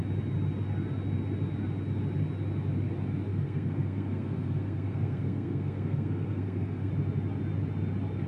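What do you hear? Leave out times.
Steady low drone of a turboprop airliner's engines and propellers heard inside the cabin.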